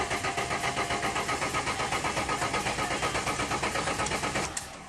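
Rally car's starter motor cranking the engine in an even, rapid pulse, and the engine does not catch. The cranking stops near the end, followed by a short click.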